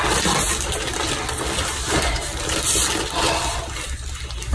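Cardboard box rustling and creaking under a person kneeling on it to squash it shut, with one loud thump just before the end.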